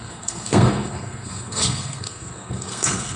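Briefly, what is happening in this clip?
Hands handling wet, marinated field-rat carcasses in a stainless steel bowl.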